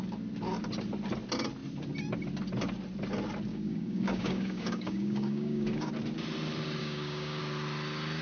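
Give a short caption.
Small kei-truck engine running in a low gear over a rough dirt trail, with knocks and rattles from the cab as it goes over bumps.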